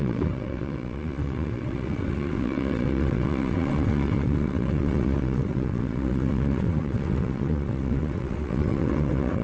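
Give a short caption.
Airbus A319 corporate jet's twin jet engines at takeoff power as it rolls past and lifts off: a loud roar with a high whine.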